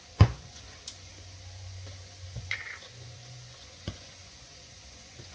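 Chopped mushrooms and zucchini frying in a pan, a faint steady sizzle, with a few sharp clicks and knocks, the loudest about half a second in.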